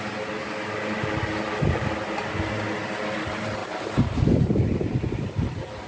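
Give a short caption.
Electric desk fans running: a steady low motor hum under the rush of the spinning blades.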